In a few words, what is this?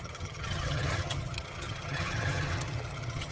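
truck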